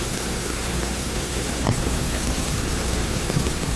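Steady hiss and low hum of an old videotape recording, with one sharp click about two seconds in.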